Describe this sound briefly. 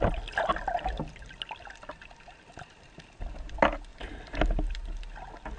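Underwater sound picked up by a camera in its housing: water gurgling and rushing in uneven swells, with a low rumble and several sharp clicks and knocks as the speargun, its shaft and a speared fish are handled.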